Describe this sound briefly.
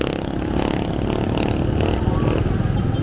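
Roadside traffic: motorcycles and other vehicles running and passing.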